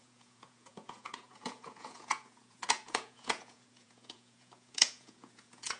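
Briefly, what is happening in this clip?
Handling noise from an Apple EarPods plastic case and its packaging: irregular clicks, scrapes and rustles of plastic as the earbuds and their cord are pulled out of the moulded tray.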